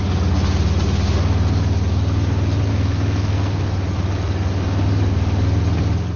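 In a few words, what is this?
vehicle engine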